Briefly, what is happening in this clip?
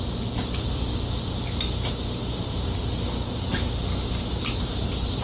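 Metal chopsticks clicking against a ceramic rice bowl and dishes during a meal: scattered light ticks.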